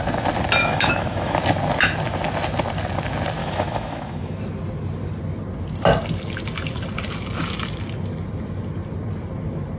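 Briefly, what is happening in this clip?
Food sizzling in a hot pan, a steady hiss with metal utensils clinking against the cookware now and then.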